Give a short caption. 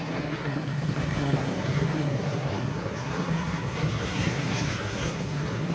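Steady low hum of a motor vehicle engine running.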